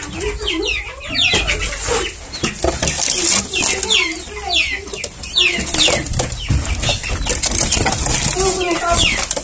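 Young pigeons peeping in short, high chirps that fall in pitch, repeated over and over, with lower wavering pigeon coos. Scuffling and wing flaps come in between.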